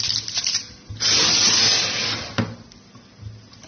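Aluminium foil crinkling and rustling as it is handled in a foil-lined wok. About half a second in comes a louder, steady rustle that lasts about a second and a half and cuts off suddenly.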